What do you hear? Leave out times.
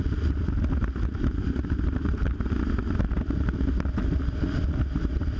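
Luge sled's steel runners sliding at speed down an iced track: a loud, steady rumble with constant fine chatter from the runners and the sled shaking on the ice.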